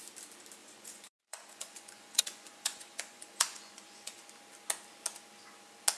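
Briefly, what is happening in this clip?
Typing on a MacBook laptop keyboard.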